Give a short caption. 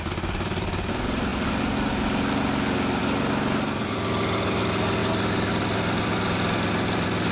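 The 120 cc Fiala FM120i2 engine of a large RC scale warbird runs on the ground.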